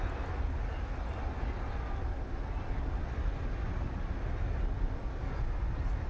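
Steady low rumble and rushing noise of a C919 airliner moving fast along the runway on its landing roll.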